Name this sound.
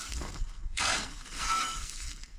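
breaking noise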